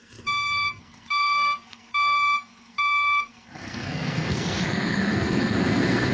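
A vehicle's reversing alarm beeping four times in a steady on-off rhythm. About three and a half seconds in, a heavy vehicle's engine takes over, running steadily with a rushing noise.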